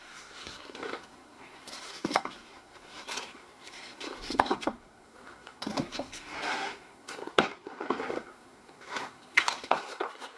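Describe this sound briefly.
Moulded paper-pulp egg trays being handled and stacked: irregular dry rustling and scraping of cardboard on cardboard.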